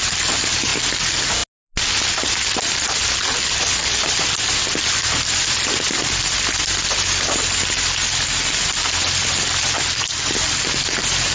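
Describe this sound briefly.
Steady rain: an even hiss with many individual drops ticking.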